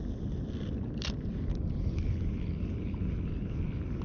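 Steady low rumble of wind on the microphone on an open boat, with one sharp click about a second in.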